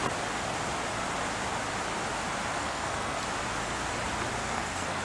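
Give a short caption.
Steady, even rushing noise of water.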